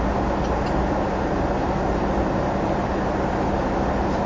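Steady cabin noise of a Boeing 777-200ER airliner in flight: a constant even roar of engines and rushing air, with a faint steady low hum.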